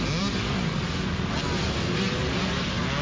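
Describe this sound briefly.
Several off-road dirt bike engines running loud and continuously, their pitch rising and falling as the riders work the throttle.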